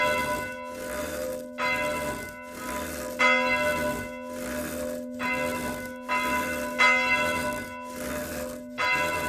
Rue de l'Église, Manou, France - Manou - Église St-Pierre de Manou
Manou (Eure-et-Loir)
Église St-Pierre de Manou
La volée manuelle
Centre-Val de Loire, France métropolitaine, France, 14 November